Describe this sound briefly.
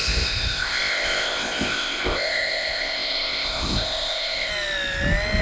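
Daiwa Tanacom 1000 electric fishing reel winding in line.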